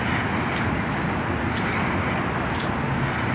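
Steady outdoor city noise: a continuous rumble of road traffic, with a few faint light ticks about once a second.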